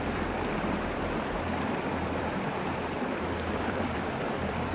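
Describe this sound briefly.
Water rushing past the hull of a moving aluminium motorboat, with its outboard motor running underneath.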